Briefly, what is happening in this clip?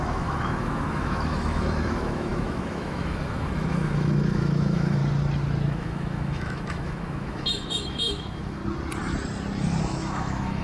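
Road traffic on a busy beachfront street: a steady hum of passing cars and motorbikes.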